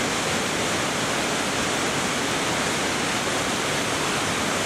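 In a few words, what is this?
creek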